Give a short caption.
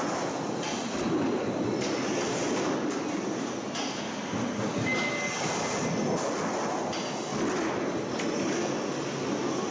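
Glazed step-tile roll forming machine running: a steady clattering mechanical noise from the roller stations and drive.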